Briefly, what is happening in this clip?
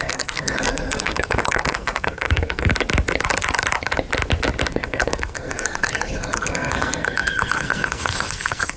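Close-miked fingernail tapping and scratching on the camera, a fast, dense run of small crisp clicks.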